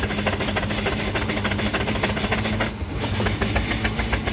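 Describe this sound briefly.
Foden steam wagon under way on the road, heard from on board: a fast, steady beat of exhaust and engine clatter over a low hum.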